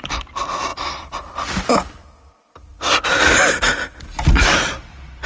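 A person's sharp, breathy gasps in short bursts, in two clusters, with a deep thump about four and a half seconds in.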